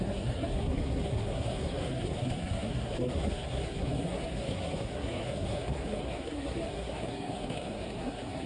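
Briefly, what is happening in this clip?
Steady rush and splash of water along the hull of a small sailboat under way, with wind on the microphone.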